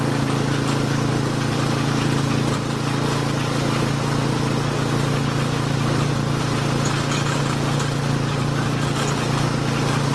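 A running motor's steady drone: a constant low hum with a hiss over it, unchanging in pitch and level.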